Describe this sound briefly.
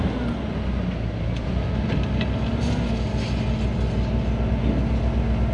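A heavy diesel engine running under changing load, its pitch stepping up and down.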